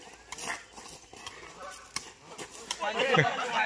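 A small kick ball struck by feet a few times, sharp taps in the first half. About three seconds in, a burst of loud, excited men's voices.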